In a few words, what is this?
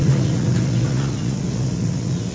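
machine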